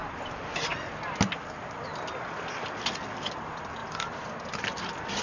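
Yellowtail snapper being filleted with a knife on a cleaning table: scattered sharp clicks and taps, the loudest about one and a half seconds in, over steady background noise.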